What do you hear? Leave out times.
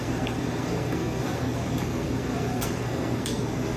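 A steady low mechanical hum with faint, irregular clicks and crunches from someone eating fried fish close by and dipping it into sauce cups.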